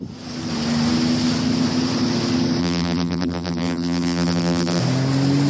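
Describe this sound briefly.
Sea-Doo GTX 155 jet ski's engine running under way beneath a loud rush of wind and spray.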